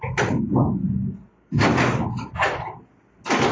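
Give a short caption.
Hitachi hydraulic excavator's steel bucket scraping and crunching through rocky soil, in a series of irregular grinding, clattering bursts.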